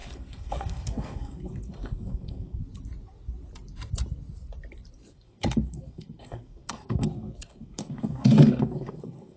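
Scattered clicks and knocks of fishing tackle, a landing net and the plastic kayak hull being handled while a bass is netted beside the kayak. There is a louder, longer burst of knocking and rattling near the end.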